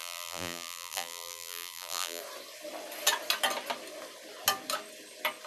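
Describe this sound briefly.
A metal spoon stirring pork chops in soy-sauce marinade in a stainless steel pot, with scattered clinks and scrapes against the pot.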